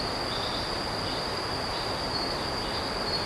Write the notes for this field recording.
early morning, Bird cry, Stream sound, Entrance in mountain farm